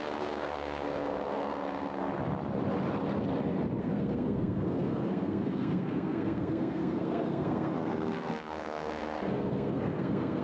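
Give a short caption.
Several vintage single-engine propeller aircraft running at full power as they take off and fly past low in formation.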